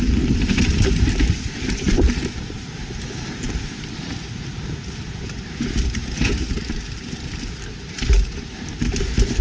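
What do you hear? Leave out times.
YT Capra mountain bike ridden down a rough, rooty trail: a continuous rumble of tyres over dirt, with many sharp knocks and the rattle of chain and frame over bumps.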